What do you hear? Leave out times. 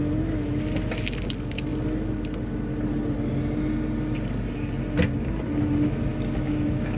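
Bobcat E35 mini excavator's diesel engine running steadily as the machine works dirt.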